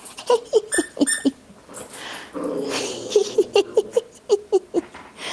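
Small dogs growling and grunting in play while they scuffle over a plush toy, in short pitched bursts with a longer growl near the middle.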